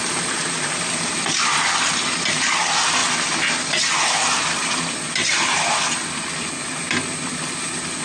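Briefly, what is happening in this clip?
Chili sauce with potatoes and chicken liver sizzling and simmering in a wok.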